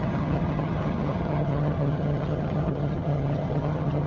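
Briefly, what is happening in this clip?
Honda FourTrax Foreman ATV's single-cylinder engine running while riding, its pitch rising and falling slightly as the throttle changes, over steady tyre and wind noise on a dirt road.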